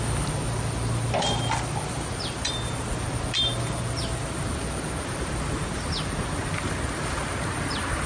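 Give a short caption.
Machete chopping through fallen branches.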